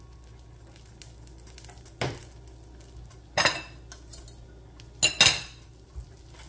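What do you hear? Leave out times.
Kitchen dishes and metal utensils clinking and knocking in a run of separate sharp strikes.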